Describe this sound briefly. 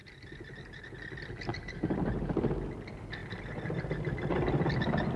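Bats squeaking and chittering in many small overlapping calls, mixed with light clicks and flutters.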